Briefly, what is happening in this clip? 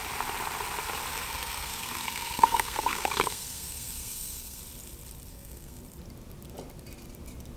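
Carbonated cherry blossom soda poured from a can into a glass measuring jug: a steady pouring stream.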